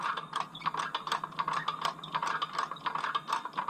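Hydraulic floor jack being pumped to raise a steel tow-bar crossmember: a rapid, irregular run of metallic clicks and rattles.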